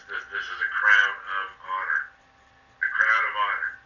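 Speech only: a person talking in short phrases with a brief pause a little past the middle, over a faint steady hum.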